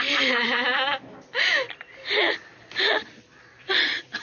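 A woman laughing hard: one long wavering laugh, then several short bursts of laughter spaced under a second apart.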